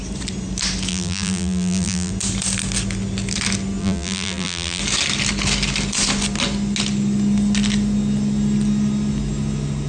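Crisp fried potato chips crackling and rustling as a hand sifts through them in a plastic bowl and lifts one out. The crackles stop about seven seconds in, leaving a steady low hum.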